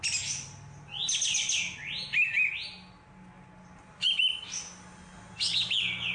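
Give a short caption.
Kapas tembak bulbul singing.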